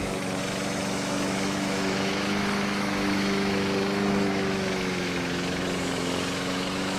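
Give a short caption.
Gasoline walk-behind lawn mower engine running steadily.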